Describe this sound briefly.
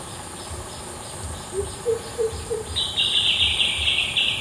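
Birds and insects calling.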